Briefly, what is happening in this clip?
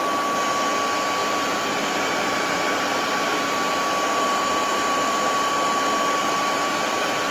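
Hair dryer running on its hottest, fastest setting.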